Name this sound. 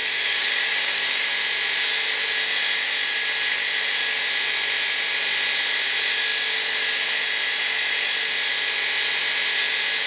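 belt grinder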